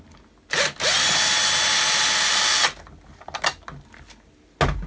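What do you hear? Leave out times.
Power screwdriver backing out three screws from the robot arm's plastic plate.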